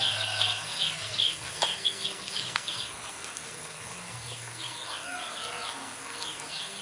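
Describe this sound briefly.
Outdoor wildlife chirring.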